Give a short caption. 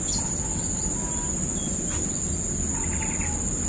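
Crickets trilling steadily at a high pitch over a low rumble of distant traffic.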